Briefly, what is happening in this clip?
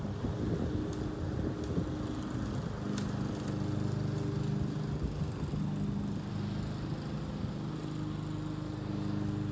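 Gas walk-behind push mower's engine running steadily while it is pushed across the lawn cutting grass, heard from a distance.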